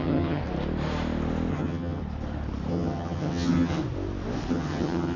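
Dirt bike's four-stroke engine being ridden hard in a race, its pitch rising and falling again and again as the throttle is worked, with brief clattering noises over it.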